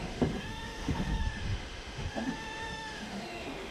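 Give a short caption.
Electric fishing reel winding in line under the load of a bent rod.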